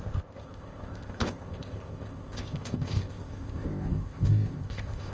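Outboard motor running steadily at trolling speed, a low hum under the whole stretch, with several sharp clicks and knocks from handling gear in the boat.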